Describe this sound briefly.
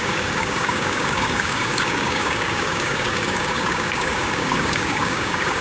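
Shallow creek trickling steadily over rocks.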